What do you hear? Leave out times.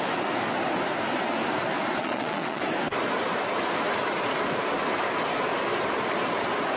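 Steady rushing noise.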